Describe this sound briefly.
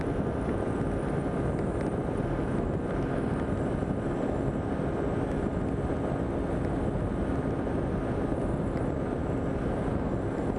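Wind rushing over the microphone with a Honda motorcycle engine running steadily underneath, cruising at about 110–120 km/h.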